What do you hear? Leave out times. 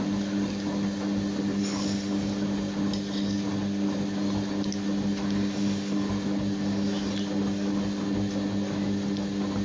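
Bush front-loading washing machine running a wash cycle, its drum motor giving a steady hum as the laundry tumbles in the water.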